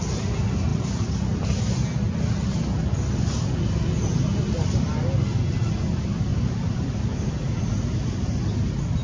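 Steady low rumbling background noise with a hiss over it, unbroken and without distinct events.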